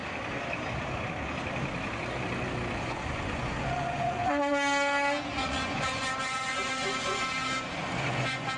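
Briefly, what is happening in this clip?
Three loud single-note truck air horn blasts.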